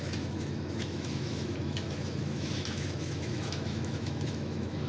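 Steady low hum of kitchen equipment, with a few light taps and rustles from a bamboo sushi mat being pressed around a roll.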